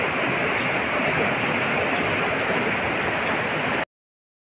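Fast-flowing river rushing past rocks, a steady hiss of moving water that cuts off suddenly about four seconds in.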